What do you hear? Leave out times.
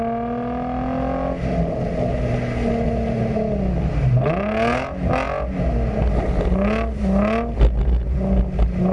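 Nissan 350Z's VQ35DE 3.5-litre V6 exhaust heard at the tailpipe, the engine repeatedly revving up and falling back. The engine has just had its valve stem seals replaced and no longer smokes.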